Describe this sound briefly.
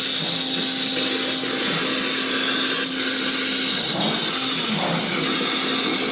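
Plasma cutter torch hissing steadily as it cuts steel plate on a CNC table.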